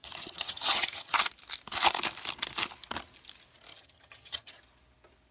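Foil wrapper of a Leaf Draft football card pack being torn open and crinkled by hand: a dense crackling rustle for about three seconds, then only faint handling noise and a soft knock near the end.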